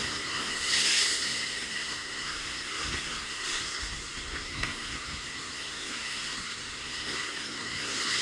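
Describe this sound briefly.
Sea waves breaking against rocks, with a steady hiss of foaming surf that surges louder a few times as bigger waves come in.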